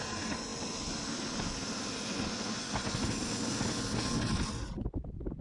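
Norwood Lumberlite ML26 band sawmill cutting a maple log, its engine and bandsaw blade running steadily under load. About a second before the end the high hiss of the cut drops away suddenly, leaving an uneven low engine rumble.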